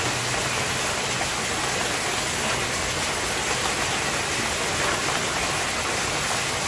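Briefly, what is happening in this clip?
Steady rain falling, an even hiss with no letup.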